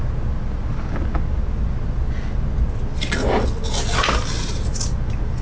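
Scraping and rustling of parts being handled, loudest from about two and a half to four seconds in, with a few faint ticks before it, over a steady low hum.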